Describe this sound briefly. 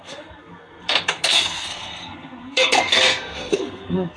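Stainless steel kitchenware clinking and clattering.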